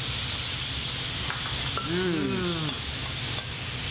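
Meat sizzling steadily on a tabletop Korean barbecue grill, a constant hiss over a low rumble. About two seconds in, a man's voice gives a brief falling hum.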